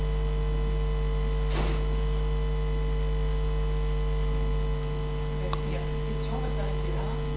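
Steady electrical mains hum, a low buzz with a stack of overtones, which drops slightly in level about four and a half seconds in.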